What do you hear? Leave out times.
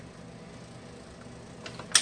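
Clicks and knocks of a Zimmer ATS 2000 tourniquet unit's plastic housing being handled and closed up.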